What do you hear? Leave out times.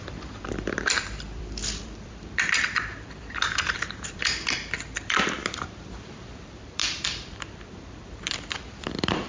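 Close handling sounds of small plastic items, a plastic toy egg and lip balm tubes: scattered sharp clicks and taps with short rustles in between, irregular.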